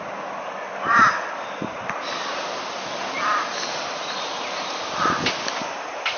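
A bird giving short calls, three times about two seconds apart, over a steady outdoor background.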